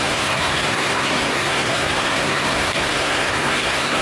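Steady hiss of moving water as a hand dips a test meter's sample cell into a swimming pool to fill it, with one small click about three seconds in.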